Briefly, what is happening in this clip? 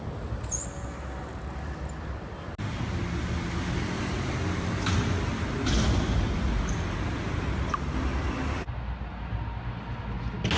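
BMX bike being ridden on concrete: the tyres roll over a steady low rumble, broken by a handful of sharp knocks and clatters as the bike lands and hits ledges.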